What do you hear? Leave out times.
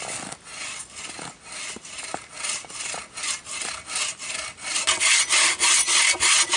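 Scattered light knocks and rustles.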